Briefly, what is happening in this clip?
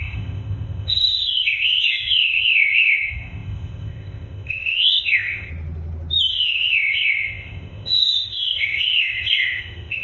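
Small bird chirping.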